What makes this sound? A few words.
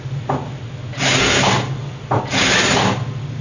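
sewing machine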